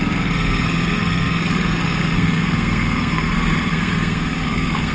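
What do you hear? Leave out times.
Sport motorcycle engine running at a steady pitch under light load, with steady wind and road noise.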